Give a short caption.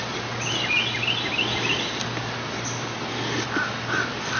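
A Ka-Bar kukri machete shaving curls off a wooden stick in soft scraping strokes, with birds calling in the background.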